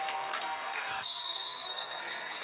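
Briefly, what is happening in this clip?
A basketball bouncing on a hardwood gym floor amid echoing crowd chatter in a large gym, with a few brief high squeaks.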